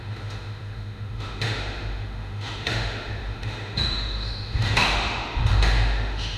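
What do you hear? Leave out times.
Squash rally.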